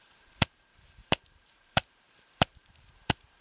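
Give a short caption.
Gloved hand tapping a snow shovel blade laid on top of an isolated snow column in an extended column test.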